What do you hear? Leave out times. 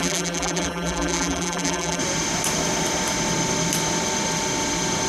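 Steady electrical hum of a DB Class 425 electric multiple unit at a station platform.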